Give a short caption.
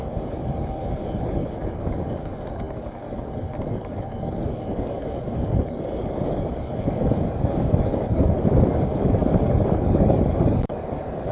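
Kawasaki Versys motorcycle riding along, engine running under a steady rush of wind and road noise on the onboard camera's microphone.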